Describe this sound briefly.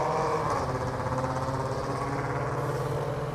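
Freeway traffic, with a vehicle engine rising in pitch as it passes.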